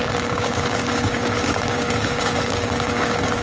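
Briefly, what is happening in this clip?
Steady, low-level background noise with a faint, steady hum and a few faint ticks.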